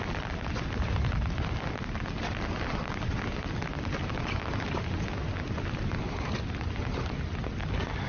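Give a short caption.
Steady rain pattering, with a dense stream of small drip ticks, mixed with footsteps shuffling through wet fallen leaves.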